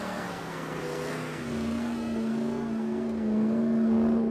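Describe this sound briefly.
1989 Toyota Pickup's swapped-in 1UZ V8 engine pulling hard as the truck pushes through deep snow.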